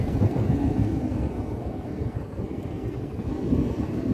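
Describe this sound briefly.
An electric multiple unit (EMU) suburban train passing close by.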